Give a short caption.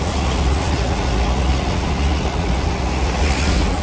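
Diesel minibus driving at road speed, heard from inside the cabin: a steady low engine and road rumble.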